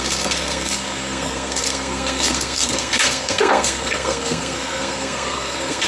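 Scattered clicks and knocks of metal and plastic parts as a microphone boom arm and pop-filter clamp are handled and clamped together. The loudest clatter comes about three seconds in.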